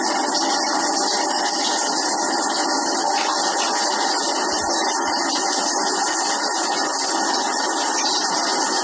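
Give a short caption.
Toilet cistern refilling after a flush: water running steadily through the fill valve into the tank.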